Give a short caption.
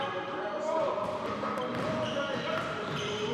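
Basketball dribbling and bouncing on a hardwood gym floor, with sneakers squeaking in many short, high chirps and players' voices calling out, echoing in a large gym.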